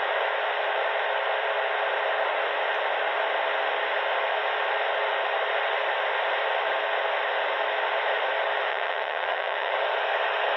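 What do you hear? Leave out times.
Uniden BC125AT scanner stopped on a narrowband FM transmission on 421.25 MHz carrying a 179.9 Hz CTCSS tone, playing a steady hiss-like signal with no speech.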